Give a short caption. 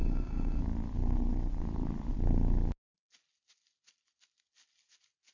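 A kitten purring.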